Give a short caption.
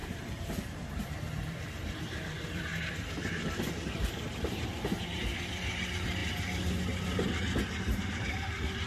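Norfolk Southern freight train passing on the main line: a steady low rumble of rolling wheels and cars with scattered sharp clicks.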